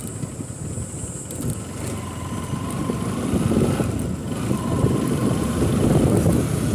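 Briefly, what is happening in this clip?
Bajaj Pulsar NS200 single-cylinder engine running while the bike is ridden over dirt ground, mixed with wind rumble on the microphone.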